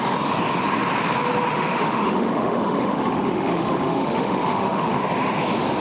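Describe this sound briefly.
Mirage 2000 fighter's single SNECMA M53 turbofan running at low taxi power: a steady high whine over a broad rush of jet noise.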